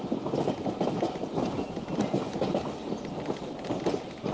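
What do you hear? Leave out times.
Heritage railway carriage running on the rails, heard from on board: a steady rumble packed with fast irregular clatter from the wheels and running gear.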